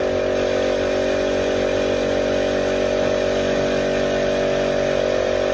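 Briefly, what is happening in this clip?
Gravely JSV3000 side-by-side diesel engine running steadily.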